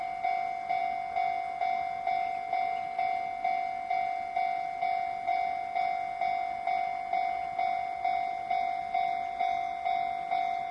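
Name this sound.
crossing bell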